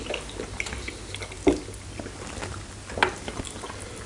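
Close-up eating sounds: chewing, small wet clicks and soft squishes as fufu and scent leaf soup are eaten by hand. Two louder clicks stand out, one under two seconds in and one about three seconds in, over a low steady hum.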